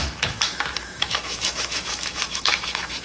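Soft, irregular light clicks and plastic rustling as clear craft stamps and their supplies are handled, with one sharper click past the middle.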